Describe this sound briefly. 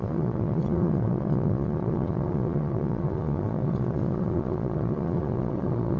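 Steady drone of a moving car heard from inside its cabin, engine and tyre noise with most of the sound low down.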